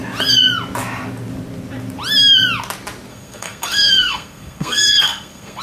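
Small kitten mewing five times, each high-pitched mew rising and then falling in pitch, the second the loudest; the rescuer holding it takes the crying for hunger.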